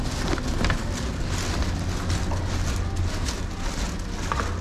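Rustling, crackling walking noise from a camera carried along a carpeted corridor, with a low rumble and scattered irregular clicks.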